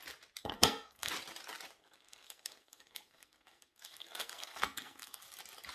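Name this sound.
packaging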